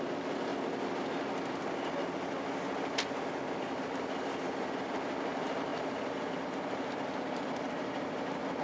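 Engine of a small wooden tour boat running steadily under way, an even drone, with one sharp click about three seconds in.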